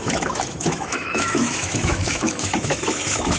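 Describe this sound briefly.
Water poured from a plastic jug into the soil of potted plants, splashing and trickling, in several pours with short breaks between them.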